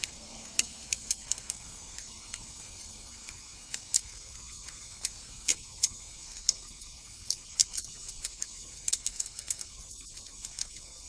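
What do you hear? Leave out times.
Scattered light metallic clinks and ticks of hand tools and BMX bike parts being handled as the crank and sprocket are fitted, a few clinks standing out louder than the rest.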